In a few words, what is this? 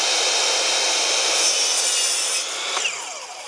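miter saw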